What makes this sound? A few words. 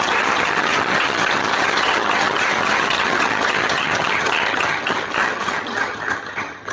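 applause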